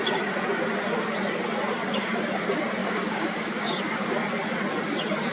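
Small birds chirping, short high calls scattered irregularly, over a steady faint background noise.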